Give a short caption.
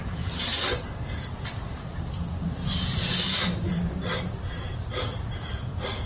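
A man's hard breathing during heavy barbell back squats.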